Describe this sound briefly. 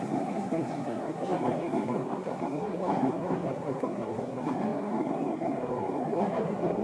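Inside a JR Kyushu 305 series electric train's motor car: a steady running rumble with regular wheel clicks over rail joints.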